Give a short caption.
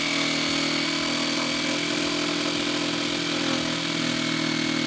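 Corded Bosch jigsaw running and cutting the sink cutout through a wooden worktop.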